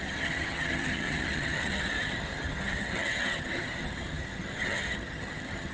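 Motocross bike engine heard from a helmet-mounted camera, its pitch going up and down repeatedly as the rider works the throttle and shifts round the dirt track.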